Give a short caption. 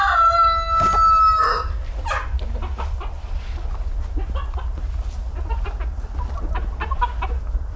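A flock of backyard hens clucking and pecking as they tear into a mat of sprouted oat microgreens.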